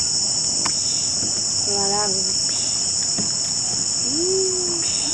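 A steady, high-pitched insect chorus drones throughout, with a few short, low calls over it, about one and a half seconds in and twice near the end.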